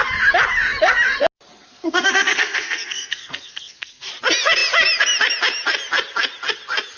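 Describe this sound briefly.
Laughter.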